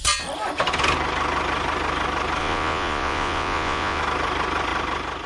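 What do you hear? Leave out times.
Tractor engine running steadily with a regular low chug.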